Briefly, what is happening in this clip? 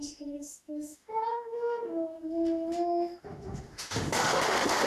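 A young girl singing a short solo line.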